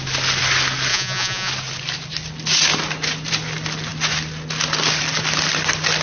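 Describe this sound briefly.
Parchment paper and a gold foil wrapper crinkling and rustling as they are folded by hand around a grilled sandwich.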